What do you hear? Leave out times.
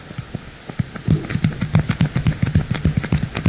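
Fingertips sticky with yōkai kemuri, the tacky 'goblin smoke' toy resin, pressed together and pulled apart right at a dummy head microphone's ear.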